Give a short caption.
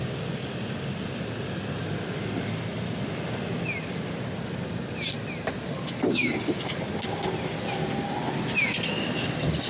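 Bicycle riding through city traffic.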